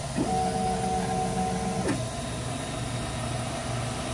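Qidi X-One 2 3D printer's stepper motors whining for about a second and a half as the print head travels across the bed, with a quick rise in pitch at the start and a fall at the stop. A steady low hum from the printer runs underneath.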